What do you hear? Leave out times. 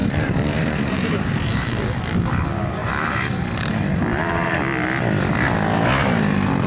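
Motocross bike engines revving up and down over and over, the pitch rising and falling in repeated sweeps.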